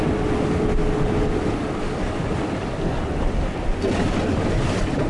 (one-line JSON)
{"title": "龍蝦洞, Hsiao Liouciou Island - Special Rocks", "date": "2014-11-01 15:49:00", "description": "Chicken sounds, On the coast, Sound of the waves, Birds singing\nZoom H6 XY", "latitude": "22.35", "longitude": "120.39", "altitude": "6", "timezone": "Asia/Taipei"}